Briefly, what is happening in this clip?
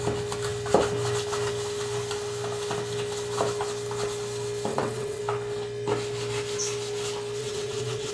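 Plastic food containers being scrubbed and handled by hand at a sink.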